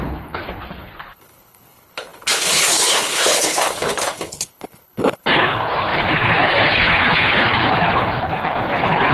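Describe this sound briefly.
Die-cast Hot Wheels cars clattering and rattling down plastic track and through a loop, in several short runs cut together, with stretches of steady, dense rushing noise between them.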